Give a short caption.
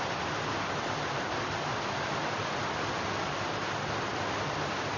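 Water pouring and splashing steadily into a concrete koi tank from an inlet pipe, an even rushing noise without a break.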